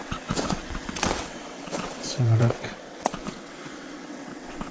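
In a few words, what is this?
footsteps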